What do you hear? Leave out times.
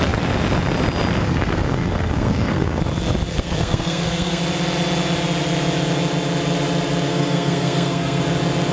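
Steady engine and propeller noise of the aircraft carrying the camera, mixed with rushing noise.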